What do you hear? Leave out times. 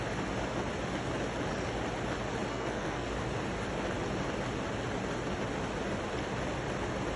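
Steady rain falling on rainforest foliage, a continuous even hiss.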